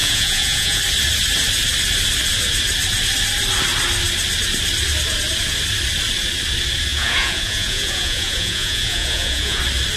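Chorus of cicadas singing, a steady high-pitched drone with a fast pulsing texture that fills the forest.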